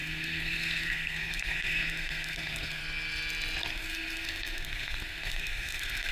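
Snowmobile engine running at a steady pitch while towing a skier on a rope, with a hiss of skis over snow and scattered clicks, and a louder knock near the end.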